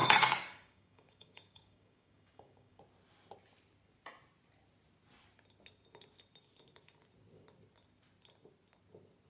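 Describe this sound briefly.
Metal teaspoon clinking against the inside of a ceramic mug as it is stirred, in several short bursts of rapid clinks with quiet gaps between.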